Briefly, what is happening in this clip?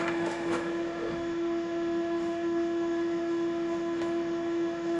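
Multifunction printer printing a sheet and feeding it out.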